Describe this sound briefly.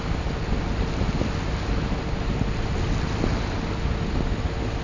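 Steady rush of wind and moving sea water, with a constant hum underneath.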